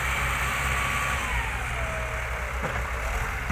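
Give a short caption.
Cat 926E wheel loader's diesel engine running under load, its revs and a whine rising and falling as it works the dirt.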